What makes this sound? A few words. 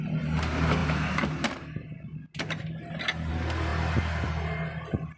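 vehicle engine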